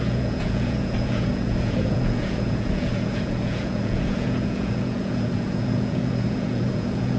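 A steady low hum, with a faint thin high-pitched whine over it and a few light ticks and taps.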